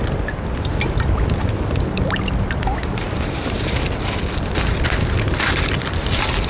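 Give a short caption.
Wood fire crackling, with scattered sharp pops, over rustling and crinkling of aluminium foil and paper being handled.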